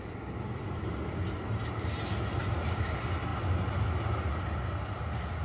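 Duewag M8C eight-axle high-floor tram passing on street track, its wheels and running gear rumbling steadily. The sound builds to a peak a few seconds in and then eases as the tram moves away.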